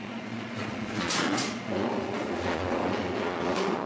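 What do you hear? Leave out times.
Work noise: several sharp knocks and bangs with clattering in between, from materials being struck or handled, over a steady low hum.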